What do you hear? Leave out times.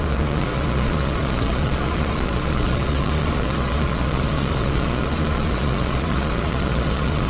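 Helicopter in flight: engine and rotor give a loud, steady drone with a strong low hum.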